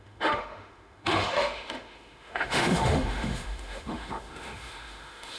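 Two hammer blows driving a wedge into a large seasoned sycamore stem, about a second apart. About two and a half seconds in, the wood gives way with a loud cracking and rumbling that fades over a couple of seconds as the split section shifts.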